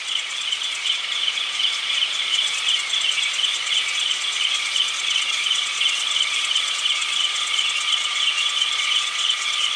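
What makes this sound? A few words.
insects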